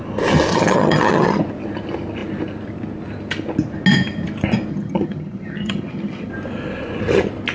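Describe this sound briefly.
Metal fork and spoon clinking and scraping against a ceramic noodle bowl.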